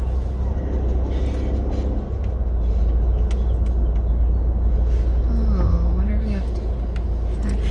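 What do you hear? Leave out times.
Car cabin noise while driving slowly: a steady low rumble of engine and tyres, heard from inside the car.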